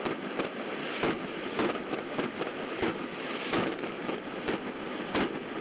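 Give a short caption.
Fireworks display.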